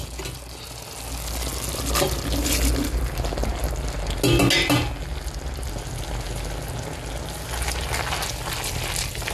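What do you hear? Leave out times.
Spaghetti being stirred with a wooden spoon through a simmering cream sauce in a stainless steel pot, a steady wet cooking noise. Scattered knocks of the spoon against the pot.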